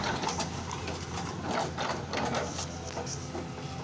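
Tracked hydraulic excavator's diesel engine running with a steady low drone, with irregular knocks and clatter over it.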